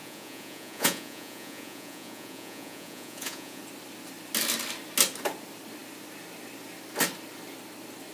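A computer tower's motorised CD tray and the cat's paws batting at it make a handful of sharp plastic clicks and knocks, with a short cluster of them about four and a half seconds in. A steady low hum lies under them.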